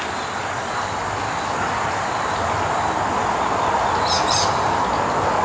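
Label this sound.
outdoor ambience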